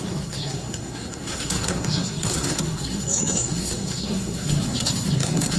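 White-eye fluttering its wings inside a wire-mesh bird cage, with a few light knocks as it lands on the perches and mesh. A single short high chirp comes about three seconds in.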